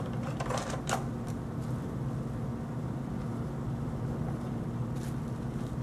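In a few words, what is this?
plastic parts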